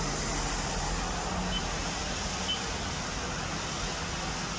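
Steady road traffic noise from a city bus and a motorbike passing on a wet road, an even hiss over a low rumble.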